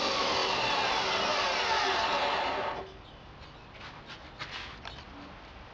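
A power tool working on scrap steel runs loudly, then cuts off abruptly about two and a half seconds in, followed by a few light knocks.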